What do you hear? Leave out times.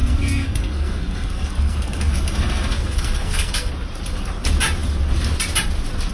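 Double-decker bus running along a street, heard from the upper deck: a steady low engine and road rumble with frequent small clicks and rattles.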